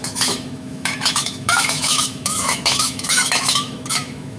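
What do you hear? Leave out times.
Steel spoon stirring milk in a small stainless steel bowl, clinking and scraping against the bowl's sides.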